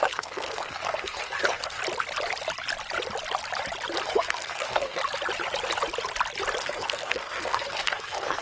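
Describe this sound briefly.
Steady trickle of running water, an even fine crackling hiss that holds unchanged throughout.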